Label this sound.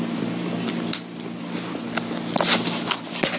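plastic cups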